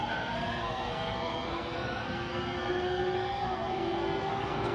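Electric train's inverter whine, several tones rising together in pitch as a train accelerates, over steady rumbling station noise.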